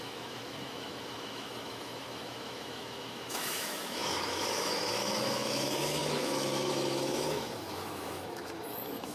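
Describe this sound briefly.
Freightliner Condor recycling truck's diesel engine idling.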